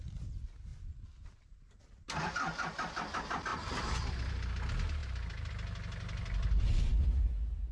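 Old Dodge pickup truck's engine being started: a couple of seconds of cranking, then it catches suddenly about two seconds in and runs with a fast, even beat, growing louder near the end.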